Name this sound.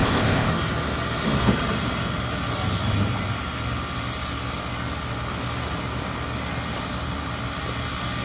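steam locomotive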